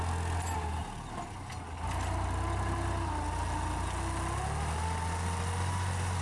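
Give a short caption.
New Holland TT55 tractor's three-cylinder diesel engine running steadily under load while pulling a tine cultivator, its pitch wavering slightly.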